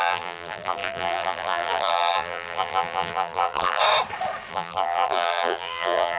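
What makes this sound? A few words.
animal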